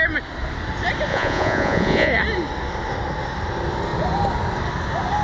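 Wind rumbling on the microphone of a Slingshot ride's on-board camera as the launched capsule swings through the air. Several short wordless vocal sounds from voices rise and fall over it.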